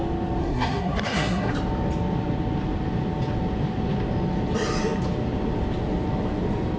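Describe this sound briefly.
Taiwan Railway EMU700 electric multiple unit heard from inside the carriage: a steady running rumble with a few short clicks.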